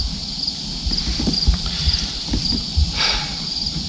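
Crickets chirping steadily in a high, evenly pulsing trill, with scattered soft knocks and a brief rustle about three seconds in as an ear of corn is picked up and handled.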